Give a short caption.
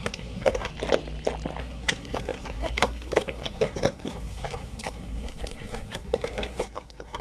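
Close-miked chewing and mouth sounds of a child eating tteokbokki, chewy rice cakes in spicy sauce, with many small irregular clicks and smacks. A low steady hum sits underneath.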